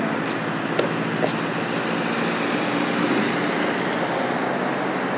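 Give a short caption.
Road traffic going through an intersection: cars and a motorcycle passing.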